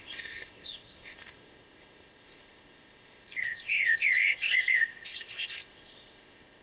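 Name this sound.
bird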